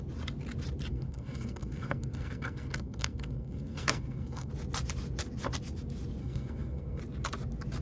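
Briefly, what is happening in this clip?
Small hand scissors snipping through paper in short, irregular cuts, with the paper rustling as it is turned.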